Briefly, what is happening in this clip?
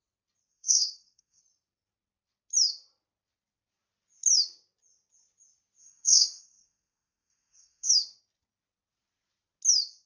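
Female pleci (white-eye) calling.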